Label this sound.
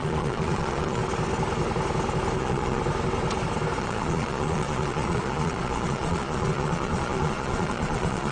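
engine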